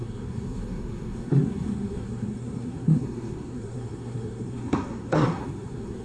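A small glass bottle, used as a rolling pin on dough, knocking against the table four times; the last two come close together near the end, and the final knock is the loudest.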